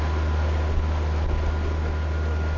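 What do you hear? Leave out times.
Motor of an open wooden canal tour boat running steadily while cruising: a constant low rumble with a thin steady whine above it.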